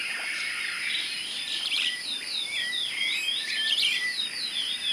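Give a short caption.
A dense chorus of small birds chirping and twittering, fading in and growing louder, over a steady thin high-pitched tone.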